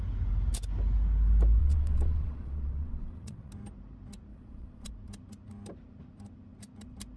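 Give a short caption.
Stick-welding arc from a thin Parkside electrode: a low rumble and a few scratching clicks as the rod is struck.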